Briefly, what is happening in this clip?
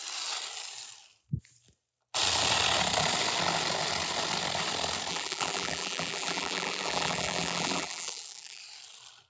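Battery-powered mini chainsaw with a 6-inch bar cutting through a sapling's stem and scrub.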